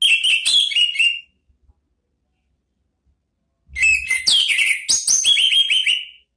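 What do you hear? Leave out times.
Orange-headed thrush singing.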